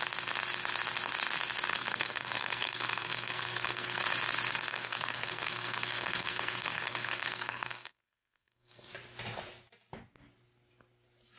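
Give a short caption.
Gas-shielded flux-cored (dual shield) wire-feed welding arc running the top pass of a multi-pass horizontal fillet weld: a steady dense crackle and sizzle over a low hum.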